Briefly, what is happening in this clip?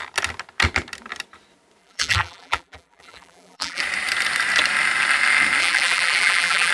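Plastic Lego Technic parts clicking and tapping as they are handled and fitted by hand.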